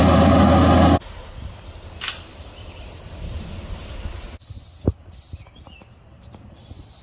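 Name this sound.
engine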